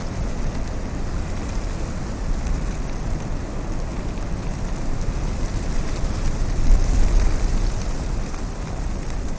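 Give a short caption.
Steady rushing hiss with low rumbling gusts from wind and propeller wash on a flying quadcopter's onboard microphone.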